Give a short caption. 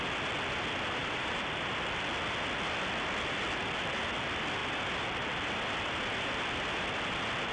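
Steady static hiss from a web SDR receiver in AM mode on the 10-metre band (27.995 MHz). No voice or carrier comes through.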